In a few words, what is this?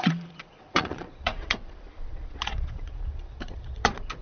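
pouring water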